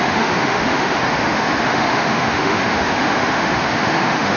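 Shallow rocky river rushing over stones in white-water rapids: a steady, even rush of water.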